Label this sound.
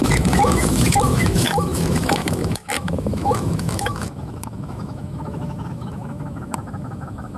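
waterhen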